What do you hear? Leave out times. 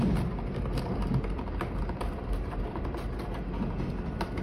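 A small parrot's beak picking and tapping at a cardboard cookie box and its plastic wrap: faint, irregular light clicks and taps.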